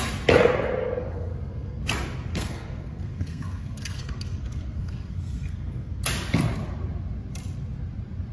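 Bows being shot, three times: each shot is the sharp snap of the bowstring releasing, followed less than half a second later by the arrow hitting the target. The first hit is the loudest and rings briefly.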